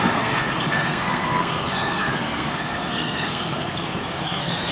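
Rural outdoor ambience: insects keep up a steady high-pitched drone, with short bird chirps here and there.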